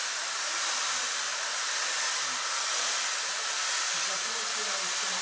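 Steady, loud rushing hiss that does not change, with faint voices of people talking underneath it.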